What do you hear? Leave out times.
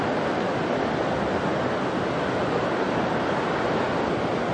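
Dettifoss waterfall: a massive volume of water pouring over the falls, a steady, even rushing roar.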